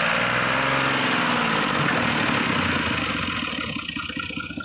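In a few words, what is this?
tractor engine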